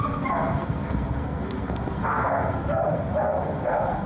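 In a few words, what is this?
dog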